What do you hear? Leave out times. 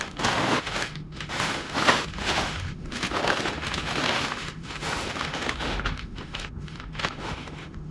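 Plastic snack bags and food packaging crinkling and rustling as they are picked up and sorted, on and off.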